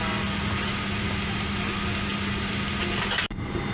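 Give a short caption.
Steady hum of a Boeing 737-800 airliner cabin at the gate.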